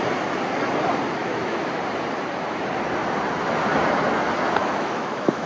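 Sea surf breaking and washing over the rocks below, a steady rushing sound without a break.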